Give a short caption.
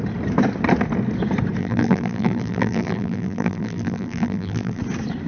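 Wheels of a husky-drawn cart rumbling and rattling steadily over asphalt.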